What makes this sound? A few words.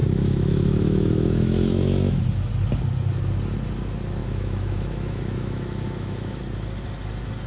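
excavator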